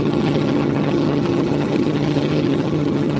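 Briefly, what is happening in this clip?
EMD 567-series two-stroke, Roots-blown diesel locomotive engine working steadily as the train runs, heard from the locomotive's roof.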